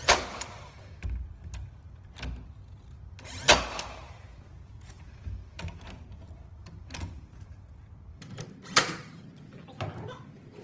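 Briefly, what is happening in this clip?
Cordless nail gun driving finish nails into the corners of a glued wooden frame.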